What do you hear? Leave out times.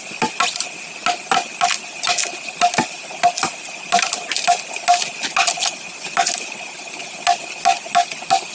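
A machete chopping into a wooden log.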